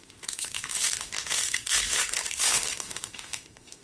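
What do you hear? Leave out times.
Foil wrapper of a Panini Prizm UFC trading-card pack crinkling and tearing as the pack is ripped open.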